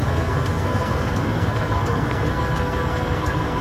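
Semi truck's diesel engine idling steadily while stopped, heard from inside the cab, with a faint steady whine over the low rumble.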